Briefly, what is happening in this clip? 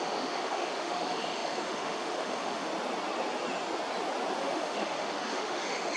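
Steady outdoor background hiss with faint, high bird calls.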